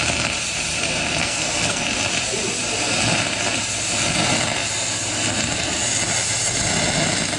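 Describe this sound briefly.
MIG welding arc running one long continuous bead on an aluminium engine block.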